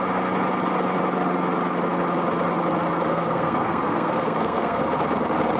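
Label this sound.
kart engine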